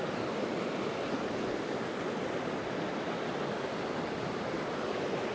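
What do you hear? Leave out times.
Small mountain stream running steadily over rocks in shallow riffles.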